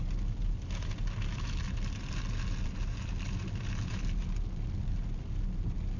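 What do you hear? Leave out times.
Car interior road noise while driving on a wet road: a steady low rumble of tyres and engine.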